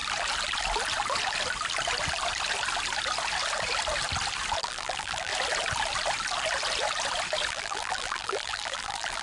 Sound effects > Natural elements and explosions
Water babbling in a small creek
brook, nature, river, creek, water, stream